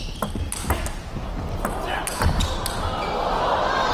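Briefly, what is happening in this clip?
Table tennis rally.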